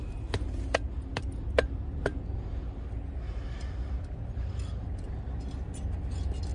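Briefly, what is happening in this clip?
A stake being hammered into the ground to anchor a beaver trap.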